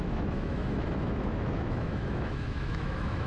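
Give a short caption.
Wind buffeting the microphone of a moving motorcycle: a loud, steady rush with no break.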